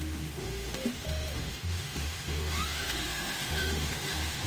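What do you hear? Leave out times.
Beef tripe and liver sizzling as they stir-fry in a nonstick wok.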